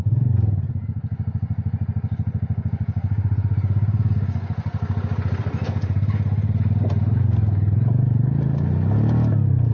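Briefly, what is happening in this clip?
Motorcycle engine running under way.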